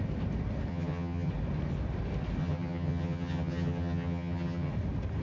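Steady rumble and rattle of a Shatabdi Express passenger coach running on the rails, heard from inside the coach as the train picks up speed.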